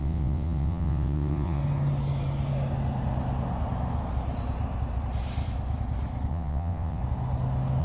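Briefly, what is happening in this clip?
Ducati Monster 620's air-cooled V-twin engine heard through a helmet-mounted mic, with wind hiss.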